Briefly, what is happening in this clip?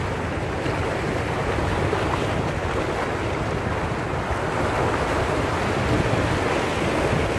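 Small sea waves washing over a rocky shore, a steady rushing wash that swells and eases in slow surges.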